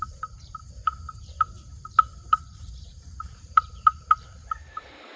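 Outdoor animal chorus: short chirping calls repeat irregularly, a few per second, over a faint steady high insect drone and a low rumble. It all fades out near the end.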